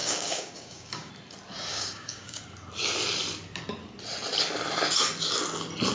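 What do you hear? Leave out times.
Two people slurping and chewing pork thukpa noodles from soup bowls, in repeated short slurps with pauses between them.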